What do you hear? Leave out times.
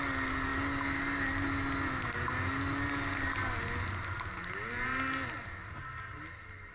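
Snowmobile engine running at steady revs under throttle.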